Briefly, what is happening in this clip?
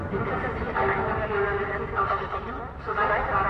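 A voice played back through speaker-simulation processing with distortion, heard as garbled speech over steady background noise.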